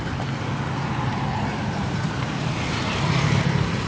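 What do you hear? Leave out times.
Street traffic.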